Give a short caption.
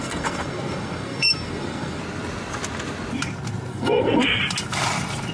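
Small clicks and rattles of things being handled in a parked car.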